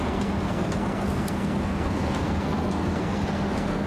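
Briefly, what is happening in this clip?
Loud, steady street traffic noise with a constant low engine hum, as of a large vehicle running nearby.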